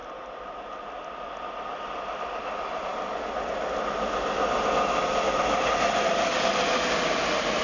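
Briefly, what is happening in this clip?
ET42 twin-section electric locomotive running light, passing at speed.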